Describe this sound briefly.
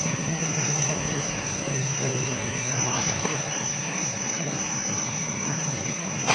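Electric spiral dough mixer running with its bowl empty: a steady motor hum with a thin high whine.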